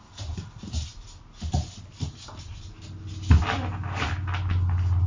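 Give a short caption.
Puppies scrabbling and padding about on a wooden floor, with scattered light knocks and taps.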